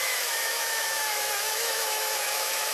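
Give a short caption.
Cordless electric chainsaw whining as it spins up.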